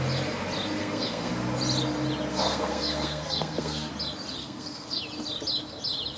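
Small birds chirping over and over in quick short notes. Under them a steady low hum stops about three and a half seconds in.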